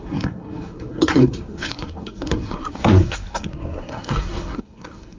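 Irregular knocks and clunks of fishing gear being handled against a plastic fishing kayak, the loudest about one and two and a half seconds in, over a steady hiss that drops away near the end.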